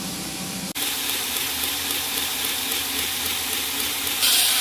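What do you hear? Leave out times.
Belt grinder running.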